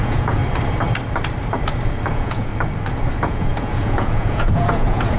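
Table tennis rally: the ball clicking sharply off the rackets and the table in quick, uneven succession, over a low crowd murmur in the hall. A deeper thud, likely a player's foot stamping, comes about four and a half seconds in.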